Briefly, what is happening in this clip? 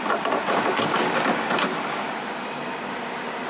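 Plastic tubing and a plastic water maker control panel being handled as tubes are pushed into their fittings: irregular clicks, taps and rustles.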